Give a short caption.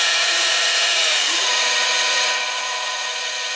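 Milling machine spindle running with an end mill working the casting.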